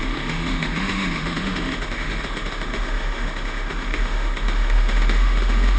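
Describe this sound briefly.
Dirt bike engine on a helmet camera, with a low wind rumble on the microphone.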